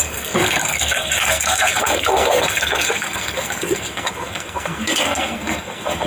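Hot hibiscus tea poured from a soot-blackened pot through a plastic tea strainer into a vessel below, liquid splashing and trickling, with a few light knocks of pot and strainer.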